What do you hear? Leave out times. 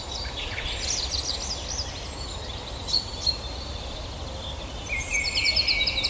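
Songbirds singing.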